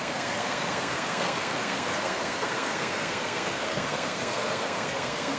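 Steady, even rush of water from a waterfall and its stream.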